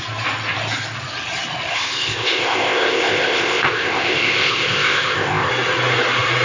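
Water running from a handheld salon shampoo-basin sprayer as hair is rinsed and worked by hand, a steady rushing hiss that grows louder about two and a half seconds in.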